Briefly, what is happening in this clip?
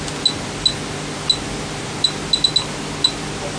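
Short high beeps from the Miniware MDP-P906 power supply's buzzer, about a dozen at uneven intervals, one for each step of its adjustment dial as the voltage setting is wound up.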